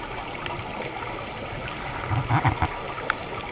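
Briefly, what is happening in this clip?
Underwater ambience picked up through a camera's waterproof housing: a steady watery hiss with a faint steady hum and a few dull knocks and clicks.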